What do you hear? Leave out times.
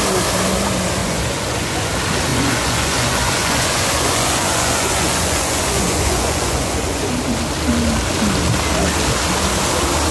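Many fountain jets spraying up and splashing back into a pool: a steady rush of falling water.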